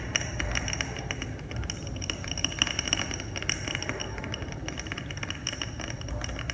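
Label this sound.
clinking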